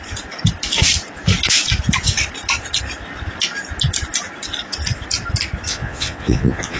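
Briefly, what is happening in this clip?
Close-up eating sounds: chewing and wet mouth clicks, with fingers mixing rice and curry on a plate. It comes as many short, sharp clicks at an uneven pace.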